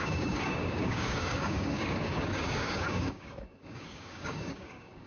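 Double-wall paper cup forming machine running, a dense, fast mechanical clatter. About three seconds in it drops suddenly to a much quieter rattle.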